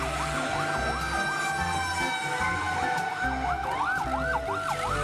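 Sirens of several fire trucks sounding at once as they drive past. A quick up-and-down yelp of about three sweeps a second overlaps a slow wail that rises and then falls, over a steady tone.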